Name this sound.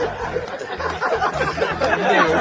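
crowd laughter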